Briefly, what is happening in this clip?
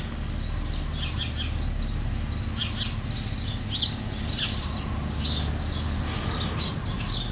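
Redstart nestlings begging.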